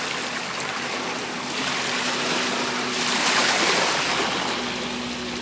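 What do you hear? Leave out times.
Small waves washing onto a pebble beach.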